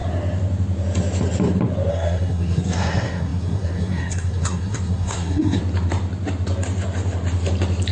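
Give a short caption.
Close-up eating sounds: chewing and mouth noises as food is picked from a plate by hand and eaten. A few sharp clicks stand out.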